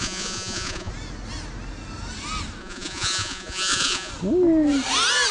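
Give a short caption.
FPV quadcopter's brushless motors and propellers whining.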